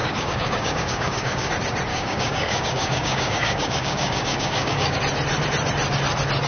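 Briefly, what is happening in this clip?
A fine (000) steel wool pad scrubbing the wet rubber whitewall of a tire coated in bleach-white whitewall cleaner: a steady rubbing scrub.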